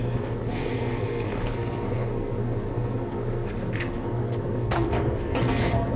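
Cooked pasta shells tipped into a pan of thick cheese sauce, a soft sliding sound over a steady low hum, then two short clunks about four and a half and five and a half seconds in.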